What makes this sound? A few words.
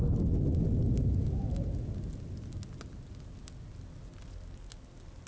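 rumble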